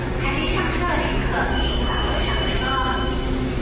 新竹火車站, Hsinchu City - walking into the Station
From the station hall, Walk into the station platform, Station information broadcast